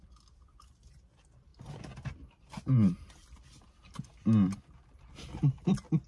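Wordless vocal noises from a man's voice: two loud falling yelps about two and a half and four and a half seconds in, then a quick run of short voiced bursts near the end.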